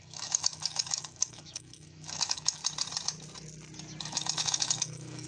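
Manual chain hoist (chain pulley block) being worked under load on a taut chain: runs of rapid metallic clicking and chain rattle, each about a second long, repeating about every two seconds, over a low steady hum.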